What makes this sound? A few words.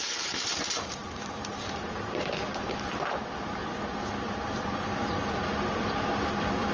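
welder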